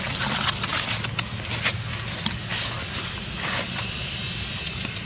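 Light crunching and rustling of dry fallen leaves under a baby monkey's feet, many short crackles over a steady low hum.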